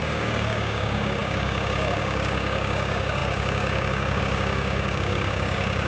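New Holland 3630 tractor's diesel engine running steadily while the tractor stands reared up on its rear wheels.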